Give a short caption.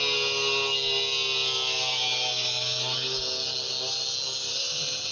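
Handheld angle grinder with a cut-off disc slicing through the sheet-metal roof of a van: a steady motor whine over a strong hiss of the disc on metal.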